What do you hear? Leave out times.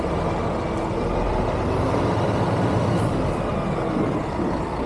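Heavy lorry's diesel engine running at low revs while manoeuvring slowly, heard from inside the cab, with a faint whine that rises and falls.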